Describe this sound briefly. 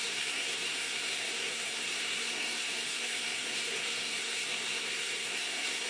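Oster countertop blender with a glass jar running at a constant speed, blending a thick dark drink: a loud, steady motor whine over the churning of the contents.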